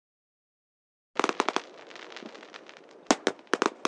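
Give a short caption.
Aerial firework shells bursting one after another with sharp bangs.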